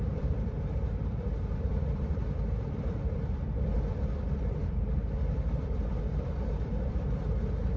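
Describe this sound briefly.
Steady engine and road drone heard from inside a moving vehicle's cab while cruising, mostly low in pitch and even throughout, with no revving or gear changes.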